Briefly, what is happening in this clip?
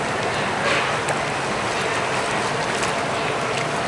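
Boat motor running steadily, with water and wind noise.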